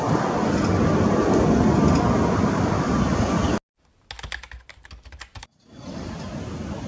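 Jet engine roar from an Airbus A321neo climbing away after takeoff, cut off abruptly about three and a half seconds in. A rapid run of typewriter-like clicks follows as an on-screen title types itself in, and then a quieter steady background noise.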